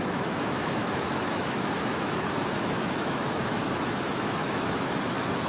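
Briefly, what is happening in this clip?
Water pouring over a dam spillway into a fast river current: a steady rush of water noise.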